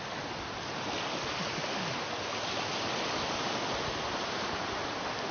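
Steady rushing noise of wind and choppy sea water, with no clear splashes or strokes.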